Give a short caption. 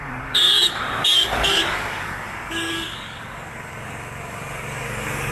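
A vehicle horn honks four short times, the first a little longer and the last quieter.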